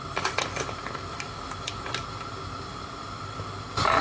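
A metal spoon scooping cocoa powder from a foil packet, with a few light clicks and rustles. Near the end comes a loud clink and scrape as the spoon knocks against the stainless steel saucepan.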